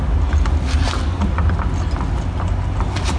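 Light metal clicks and taps of torque locker gears and cam parts being fitted together by hand inside a differential housing, in a cluster about a second in and again near the end, over a low steady hum.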